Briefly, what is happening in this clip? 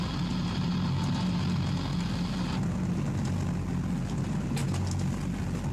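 A sailboat's inboard engine running steadily at constant speed, with a rush of wind and water over the hull.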